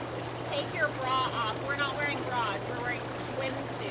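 Inflatable hot tub's air-bubble jets running: the water churns over a steady motor hum, with women's voices talking over it.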